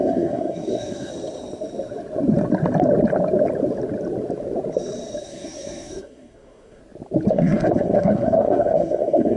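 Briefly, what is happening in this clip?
Scuba diver breathing through a regulator underwater.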